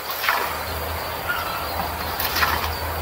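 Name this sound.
scythe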